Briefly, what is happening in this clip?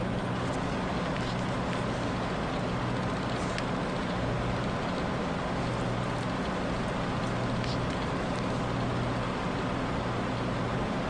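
Steady low background hum with hiss, unchanging throughout, with a few faint clicks.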